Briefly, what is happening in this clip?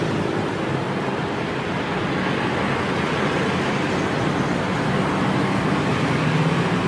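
Street traffic noise with motor vehicles passing.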